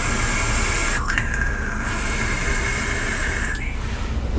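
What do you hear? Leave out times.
A vape draw on a mechanical mod with a rebuildable dripping atomizer.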